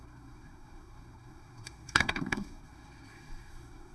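A short clatter of plastic clicks and knocks on the table about two seconds in, as a water brush pen is set down and a pencil picked up, with a fainter tap a second later; otherwise quiet room tone.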